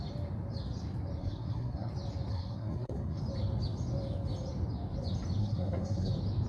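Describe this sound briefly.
Small birds chirping rapidly and continuously over a steady low background rumble.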